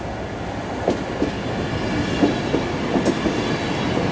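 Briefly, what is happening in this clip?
A train approaching and passing, growing steadily louder.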